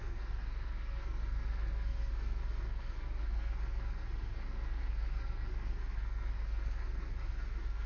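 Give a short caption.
Steady low engine rumble heard from inside a car riding a river cable ferry.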